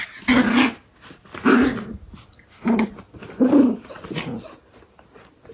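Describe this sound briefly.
Australian Cattle Dog puppies growling in play as they wrestle.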